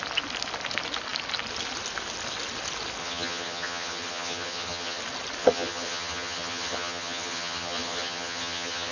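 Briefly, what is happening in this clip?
Cauliflower florets and red bell pepper sizzling in oil in a clay pan: a faint, steady frying hiss.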